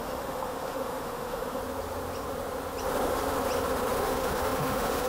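Honeybees buzzing in a steady hum around an opened bee package, growing a little louder about two and a half seconds in.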